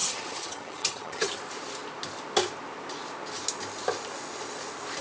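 A silicone spatula scraping cumin seeds and a bay leaf off a plate into a stainless steel pot of oil, then a wooden spoon stirring and tapping in the pot: a scattering of about six sharp clicks and knocks.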